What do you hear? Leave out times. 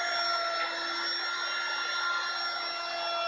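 Endico electric plunge router running at high speed, a steady high-pitched whine as its small bit cuts into wood.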